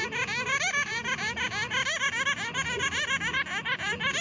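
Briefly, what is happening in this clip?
Many bats chattering and squealing together, a dense, continuous mass of short high squeaks and trills.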